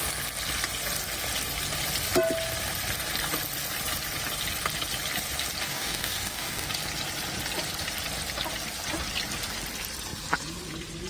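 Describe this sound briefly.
Pieces of local rooster meat frying and sizzling steadily in a pan.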